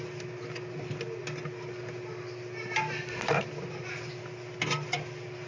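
Small clicks and taps from multimeter test leads being handled and clipped against a refrigerator's evaporator coil while the defrost heater's resistance is measured. There is a faint steady hum underneath, and the loudest single sharp knock comes a little past halfway.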